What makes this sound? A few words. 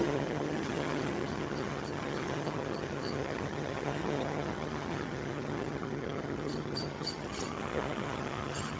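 ocean waves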